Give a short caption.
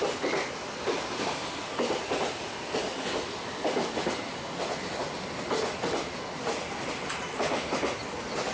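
Yangon Circular Railway train running along the track, heard from inside the carriage.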